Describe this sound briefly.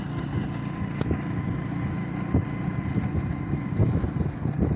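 A motor vehicle running steadily along a road, heard from on board, with engine hum and road and wind noise.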